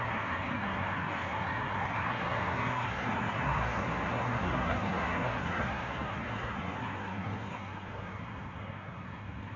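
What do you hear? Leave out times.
Road traffic going by.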